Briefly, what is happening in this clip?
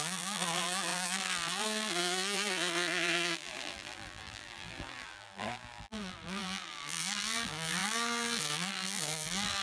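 2007 Yamaha YZ125's single-cylinder two-stroke engine being ridden hard on a motocross track: the revs climb in repeated rising sweeps through the gears, hold high for stretches, and fall away each time the throttle is closed.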